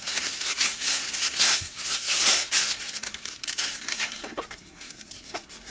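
A sheet of non-stick baking paper crinkling and rustling as it is handled and shaken out, loudest about one and a half to two and a half seconds in.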